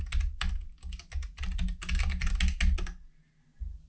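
Typing on a computer keyboard: a quick run of keystrokes for about three seconds, then it stops.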